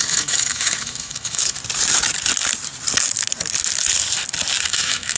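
Campfire burning with colour-flame powder, crackling and hissing with many sharp pops; the loudest pop comes about three seconds in. The fire is dying down to embers.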